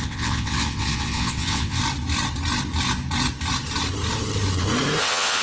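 Supercharged V8 exhaust of a Cadillac CTS-V coupe idling with a rapid, uneven pulse, then revved up sharply about four and a half seconds in.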